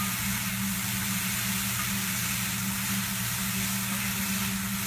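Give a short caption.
Food sizzling on a hot teppanyaki griddle, a steady hiss with a steady low hum underneath.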